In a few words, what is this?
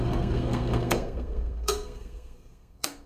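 drill press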